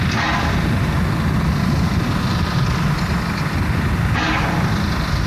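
Stationary Hv3 995 steam locomotive standing in steam, with a steady low rumble and two short hisses of steam, about half a second in and near the end.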